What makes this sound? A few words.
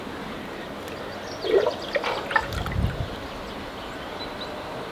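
pouring water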